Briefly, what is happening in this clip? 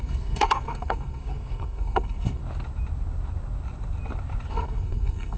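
Scattered sharp knocks and clicks from the homemade PVC-pipe ROV and the handheld camera being handled as the ROV is picked up and put into the water.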